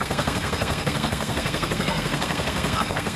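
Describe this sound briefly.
Helicopter rotor chop: a steady, rapid pulsing at an even level.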